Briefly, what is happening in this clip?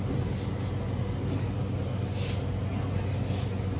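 A steady low mechanical hum.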